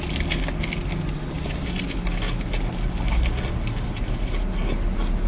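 A person chewing a big mouthful of chicken waffle cone: faint, irregular small clicks of chewing over a low steady hum.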